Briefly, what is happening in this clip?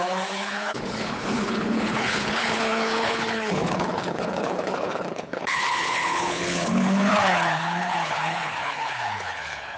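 Hill-climb rally cars driven flat out one after another, engines revving high and dropping back at each gear change, so the pitch swoops up and down repeatedly. The sound jumps abruptly from one car to the next several times.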